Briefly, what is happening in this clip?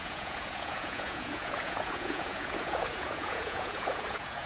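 Water rushing steadily as it swirls down into a whirlpool vortex.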